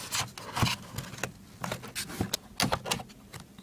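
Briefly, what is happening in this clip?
Rustling and clicking of cardboard and foam packaging as a hair clipper and its coiled cord are pulled out of the box insert.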